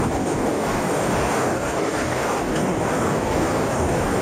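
Racing kart's Honda single-cylinder four-stroke engine under heavy wind noise on the microphone: a loud, steady rush in which no clear engine note stands out.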